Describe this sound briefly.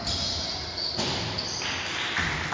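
Basketball game in a hall: a ball bouncing on the wooden court, with sneaker squeaks and the echo of the hall.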